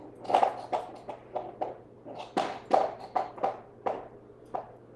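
A run of irregular sharp taps and knocks, several a second.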